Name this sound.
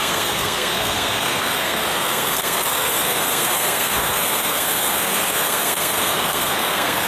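rain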